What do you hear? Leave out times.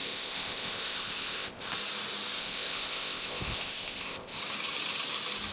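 Side-cup air spray gun spraying rust converter paint: a loud, steady hiss of compressed air and atomised paint.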